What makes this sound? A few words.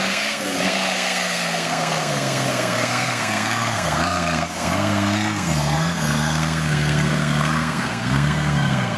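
car engine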